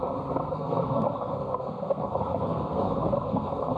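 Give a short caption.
Muffled, steady rushing of wind and tyres from a cyclocross bike being ridden, heard on the rider's own camera.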